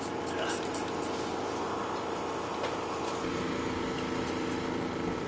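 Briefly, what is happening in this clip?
Steady hum of a running machine, with a few short high hisses of a spray bottle squirting soapy water onto air-line fittings to check them for leaks.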